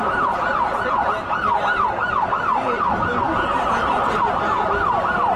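Emergency vehicle siren in a fast yelp, its pitch sweeping up and down about three times a second without a break, over steady street noise.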